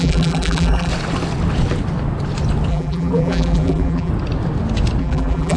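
A hooked sea robin splashing at the water's surface as it is lifted on the line, under a steady low rumble of wind on the microphone, with scattered light clicks.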